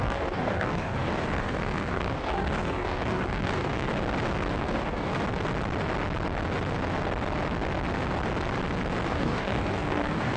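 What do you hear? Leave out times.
Motorcycle running at a steady speed under loud, steady wind noise on the microphone, with a low engine drone beneath the rush of air.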